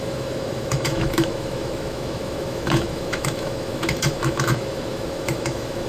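Computer keyboard and mouse clicking: about ten irregular, scattered taps, the sharpest about three seconds in, over a faint steady hum.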